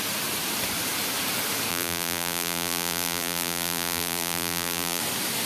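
Steady rushing of a waterfall: an even hiss with no breaks or changes.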